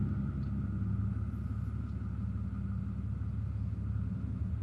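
Ram pickup truck engine idling steadily, a low hum heard from inside the cab.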